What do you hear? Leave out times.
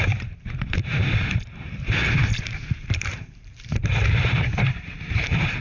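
Snow shovel scraping and pushing heavy snow and flinging it, heard through a camera mounted on the shovel itself, in uneven strokes with brief pauses, over a low rumble of wind and handling on the microphone.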